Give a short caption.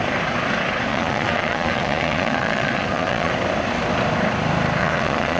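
Airbus EC135 helicopter's twin turbine engines, main rotor and Fenestron tail rotor running at steady high power as it lifts off and hovers, with a steady high whine over the rotor noise.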